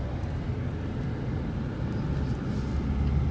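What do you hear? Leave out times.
Low, steady rumble of a car's engine and tyres heard from inside the cabin while driving, with a few faint clicks.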